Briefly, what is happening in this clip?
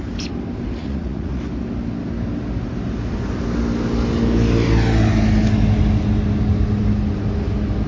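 Motor vehicles passing on a road, with engine hum and tyre noise.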